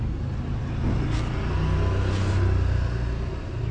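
Motor vehicle engine running with a steady low hum, swelling louder as it passes between about one and three seconds in.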